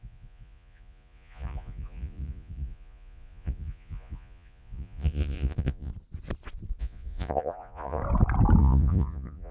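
Knocks and rubbing of hands handling a camera, then splashing and a muffled gurgling rumble as the camera is dipped under the creek water, loudest about seven and a half seconds in.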